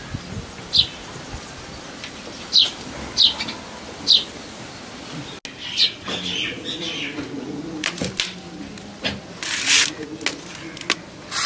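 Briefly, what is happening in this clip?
Close-up eating sounds of rice and fish curry eaten by hand: wet lip smacks and chewing clicks in short, irregular bursts, mixed with short high chirps.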